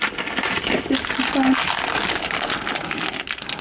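Crinkly foil blind bag being handled and torn open by hand, a dense run of irregular crackles and rustles.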